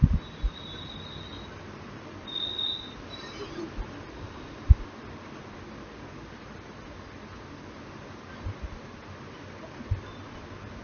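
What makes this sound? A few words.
room tone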